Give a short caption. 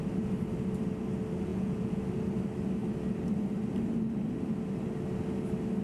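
Steady cabin noise of an Airbus A320neo with CFM LEAP-1A engines running: an even hum with two held low tones under a constant hiss.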